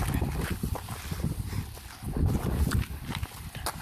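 Wind rumbling and buffeting on the microphone in uneven gusts, with a few sharp clicks and knocks near the end.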